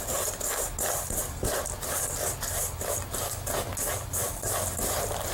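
Rubber spatula stirring and scraping a crushed-cookie crumb and butter mixture around a stainless steel mixing bowl: faint, irregular scraping with light clicks.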